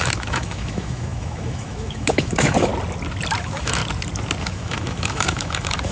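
Red-tailed catfish splashing in shallow water while feeding: a few short, sharp splashes, the loudest about two seconds in, over a steady low rumble.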